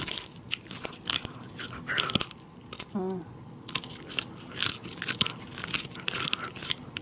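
A dog chewing and biting on a piece of beef tongue held in a person's fingers, with irregular wet crunches.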